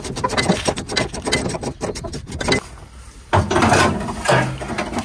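Clicking and rattling of hands and tools working at a car's steel fuel tank from underneath. After a short pause come louder knocks and scraping as the tank comes down onto a wooden board.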